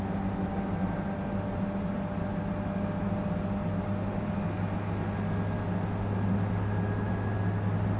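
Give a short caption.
Running noise inside a JR 221 series electric train's motor car at speed: the MT64 traction motors hum and whine over the rumble of wheels on rail, growing gradually louder.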